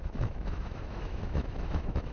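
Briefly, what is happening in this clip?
Hurricane-force storm wind buffeting the microphone: a heavy, low rumble in gusts with sudden pops, masking the rough sea.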